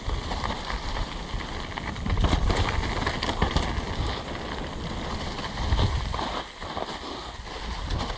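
Downhill mountain bike descending a leaf-covered dirt trail: tyres rolling over leaves and roots, with the bike rattling and knocking over bumps and wind rumbling on the microphone.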